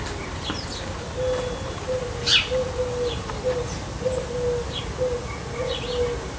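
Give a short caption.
House sparrows chirping.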